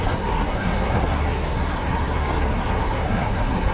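Tractor diesel engine idling steadily with a low, even hum.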